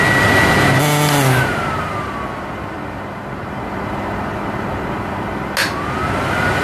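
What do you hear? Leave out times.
A four-wire cooker hood blower motor (K42RP2213) is run from its push-button switch block, a test of its new wiring.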